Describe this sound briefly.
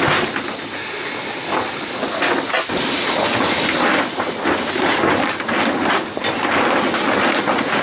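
Air-powered punch/flange tool working the edge of a sheet-steel repair panel: a steady hiss of compressed air with many sharp clicks and snaps as the jaws close on the metal.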